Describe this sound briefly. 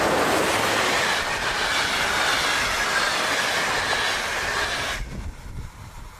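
Bombardier Traxx 3 electric locomotive and its intercity coaches passing close at speed: a loud rush of wheels on rail with a faint high whine.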